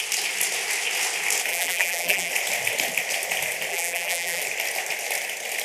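Audience applauding, breaking out all at once and then holding steady.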